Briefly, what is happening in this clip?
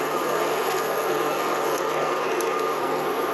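Broth simmering in a pot with chunks of omelet and minced pork: a steady bubbling with scattered small ticks and scrapes of a spatula against the pot, over a steady faint high hum.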